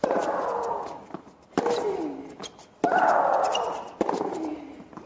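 A tennis rally: the ball cracks off the racket about every one and a half seconds, and most strikes bring a long, loud shriek from the hitting player that falls in pitch, four times.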